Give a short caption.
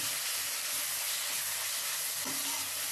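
Tomatoes, green peas and onions frying in oil in a metal kadhai with a steady sizzle.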